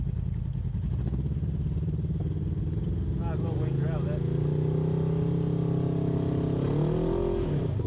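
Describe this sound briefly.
Side-by-side UTV engine running and being revved repeatedly as it crawls over a rock ledge.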